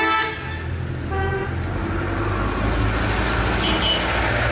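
Vehicle horn from passing road traffic: a long honk cutting off about half a second in, then a second, shorter and fainter honk a little later, over a steady low rumble of traffic.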